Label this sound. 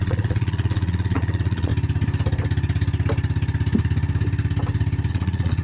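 boat engine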